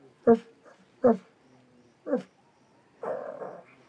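A puppy yelping in three short, high cries about a second apart.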